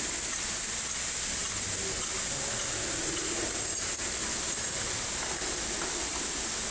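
Steady high hiss with scattered light clicks and ticks.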